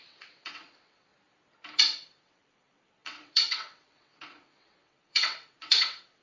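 Sharp, irregular metallic clicks and knocks from the iron movement of a tower clock as a hand tool is worked against it. The pendulum is being brought back into its regular swing after being thrown out of it. The loudest click comes about two seconds in, with a close pair near the end.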